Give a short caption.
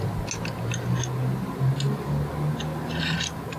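Scattered light metallic clicks and ticks of small steel bench-vise parts being handled and fitted together during reassembly.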